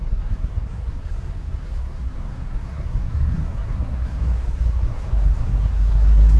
poems garden, Via Pasquale Besenghi, Trieste, Italy - sitting poem
sedeč v tišini mračne sobe, toplo mračne
z utripi, vmes med bližino teles
čuteči, drsiš po njem
trenutki utripajoče čutnosti
in ranjenosti
od drugega, od sebe
hočeš še bližje, nastavljaš telo besede
razpiraš čas, da dosegaš najtanjše tančice, v besedah
hočeš čutiti samost, v kateri počiva prašno jutro poletnega žvrgolenja
September 2013